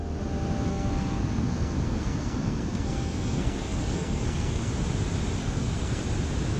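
Steady roar of the rushing white water at Murchison Falls, a dense, even rush with no let-up.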